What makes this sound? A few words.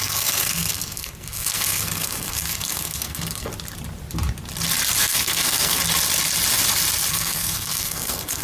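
shower cap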